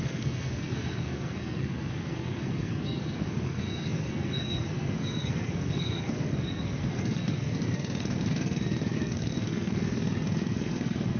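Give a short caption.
Steady city road traffic noise, a continuous low hum of passing vehicles.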